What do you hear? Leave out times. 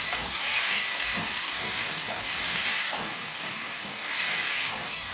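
Steam locomotive starting a passenger train.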